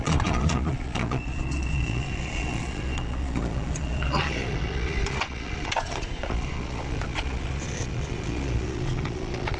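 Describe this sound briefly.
A car engine running at a steady idle, heard from inside the footwell, with scattered clicks and knocks from hands handling parts under the dashboard.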